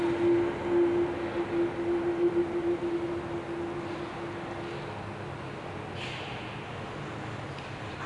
Neustädter Marienkirche, Papenmarkt, Bielefeld, Deutschland - church with female singer
empty church, traffic outside, singer oona kastner rehearsing
Bielefeld, Germany